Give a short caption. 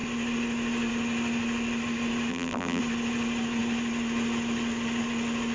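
Large vertical log band saw running and sawing through a log.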